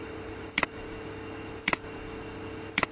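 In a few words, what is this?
computer mouse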